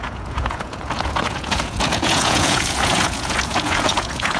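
Mountain bike tyres crunching and clattering over loose rock and gravel as the bike rolls down past, with many small crackles. Loudest about two to three seconds in, fading as it moves away.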